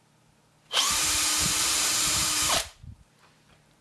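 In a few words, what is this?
power drill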